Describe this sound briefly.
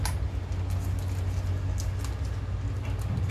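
Small clicks and ticks of little plastic accessories being handled and set down on a glass tabletop.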